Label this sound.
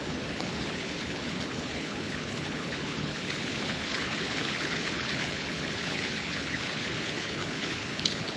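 wind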